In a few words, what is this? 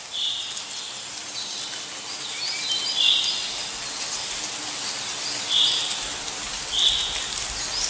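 bird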